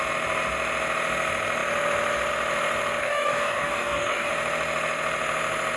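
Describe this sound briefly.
Daihatsu Terios Kid's small three-cylinder engine idling steadily with the bonnet open.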